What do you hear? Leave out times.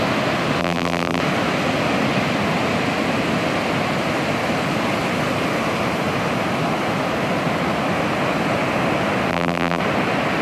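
Ocean surf breaking and washing up a sandy beach: a steady, even rushing noise.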